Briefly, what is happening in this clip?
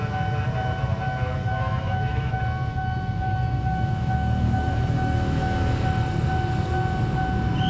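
KAI Commuter electric commuter train running slowly with a steady low rumble, over a steady high two-note tone.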